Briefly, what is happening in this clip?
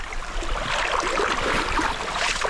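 Shallow river water splashing in irregular bursts over a steady rush of running water, as someone wades over slippery rocks.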